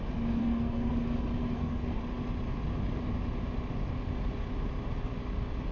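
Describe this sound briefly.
Triumph Tiger 1200 GT Explorer's three-cylinder engine running at a steady cruise under wind and road noise.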